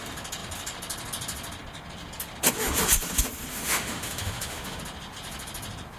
1970 VW Bug Engine Cranking 2
Using a Zoom H2n to record the sound of my 1970 VW Beetle as I started it. It hadn't been started in a couple of months and needed extra cranking.
Bug, Beetle, motor, starter, starting, engine, old, car, VW